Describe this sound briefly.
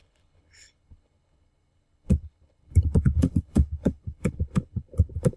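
Typing on a computer keyboard: quick runs of keystrokes in five or six bursts.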